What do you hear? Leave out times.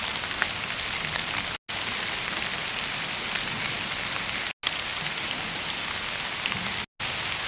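Rain recorded on an AudioMoth field recorder: a steady hiss of falling rain with sharp ticks of drops striking the recorder.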